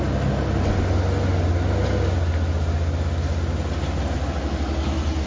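Diesel engine of a Mitsubishi Fuso Canter light truck running under load as it crawls up a rough dirt road close by, a steady low drone. Over it runs a thin, steady high whine that stops about two-thirds of the way through.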